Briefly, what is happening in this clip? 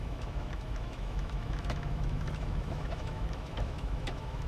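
Vehicle driving along a dirt and gravel road, heard from inside the cab.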